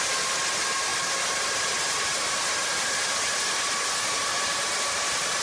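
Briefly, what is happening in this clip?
A tracked vehicle's engine running loudly as it drives through dirt.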